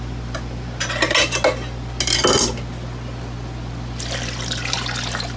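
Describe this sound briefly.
Metal cans of stock being handled over a cast iron Dutch oven: a scatter of sharp clicks and clinks.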